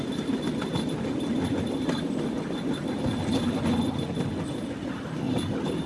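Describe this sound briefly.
Small rail cart's steel wheels rolling along a narrow-gauge track, a steady loud rumble with rattling from the rails.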